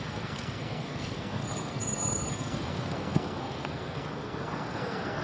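Steady road traffic noise from motor vehicles, with one short sharp click a little past halfway.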